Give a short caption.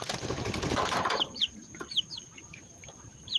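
Bantam chickens clucking softly while feeding.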